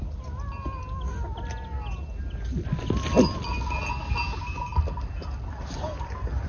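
Flock of sheep bleating faintly in the distance, with the thin ringing of animal bells. A short, louder noise stands out about three seconds in.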